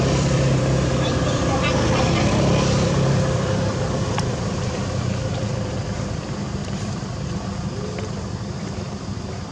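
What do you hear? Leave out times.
A steady low rumbling noise, with people's voices talking at times behind it.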